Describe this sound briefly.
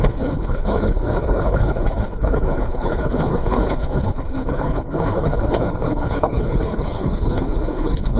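A garden tractor's small engine running hard as it pulls a weight-transfer sled.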